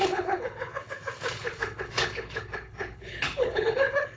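A woman laughing in long runs of quick, pitched pulses, with a short break about three and a half seconds in.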